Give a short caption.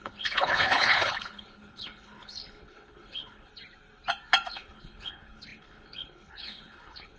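Hands washing a plastic cap in a plastic tub of water: splashing and sloshing with sharp plastic clicks and knocks.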